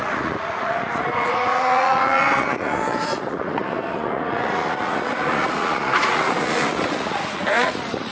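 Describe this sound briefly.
Cars running hard around a racing circuit, their engines revving up through the gears, the pitch climbing and dropping back again and again at each shift.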